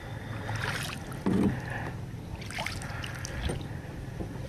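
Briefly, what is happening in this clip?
Kayak paddle strokes: the blades dip and splash in the river water several times, dripping between strokes.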